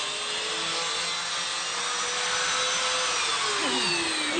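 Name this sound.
angle grinder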